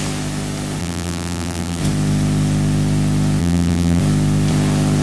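Low steady electrical hum with an even hiss, the recording's background noise with no speech. One faint click right at the start.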